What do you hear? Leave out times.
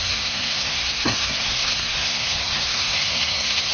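Stir-fry of black wood ear mushrooms, scallions and beef sizzling steadily in a hot nonstick wok, with a wooden spatula stirring through it.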